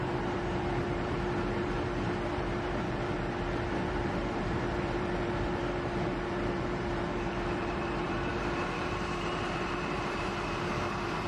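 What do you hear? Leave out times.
Bandsaw running and cutting through a thick wooden chair-leg blank: a steady machine noise.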